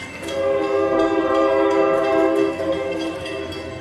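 Locomotive air horn sounding several notes at once. A long blast starts about half a second in, eases off partway through, then blasts loudly again near the end.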